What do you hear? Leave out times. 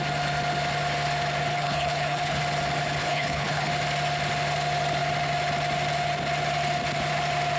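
Deutz-Fahr AgroStar 6.81 tractor's six-cylinder diesel running steadily under load as it pulls a Dewulf trailed harvester, the harvester's machinery running with it and a steady high whine throughout.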